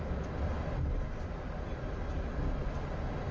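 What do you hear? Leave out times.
Boeing 737-800 flight-deck noise while taxiing: a steady rumble from the CFM56 engines at idle and the airframe rolling over the taxiway.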